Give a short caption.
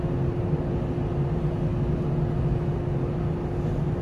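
Steady hum of a standing Shinano Railway 115-series electric train's onboard equipment, with one constant tone over a low hum.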